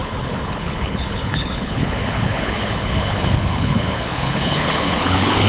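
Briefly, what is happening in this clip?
Steady street traffic noise from cars and vans on the road.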